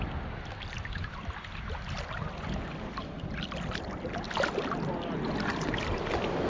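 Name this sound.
waves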